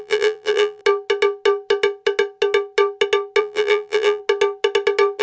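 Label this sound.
percussion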